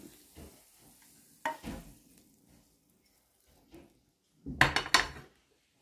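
Wooden spatula scraping and tapping fried green chillies out of a pan into a glass dish, with scattered soft knocks and a short clatter of several louder knocks near the end.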